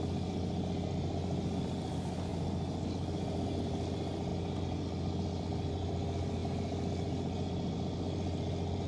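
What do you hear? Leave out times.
A lobster boat's engine running steadily under way, a loud low drone with the rush of rough water along the hull.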